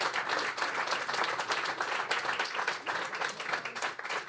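Crowd applauding, a dense patter of many hands clapping that eases slightly near the end.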